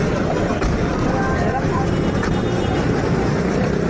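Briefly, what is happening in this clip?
Busy street ambience of crowd chatter and traffic.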